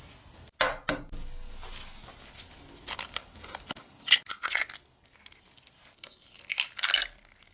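Raw egg cracked over a glass bowl: sharp taps of the shell about half a second in, then crunching and crackling as the shell is broken and pulled apart.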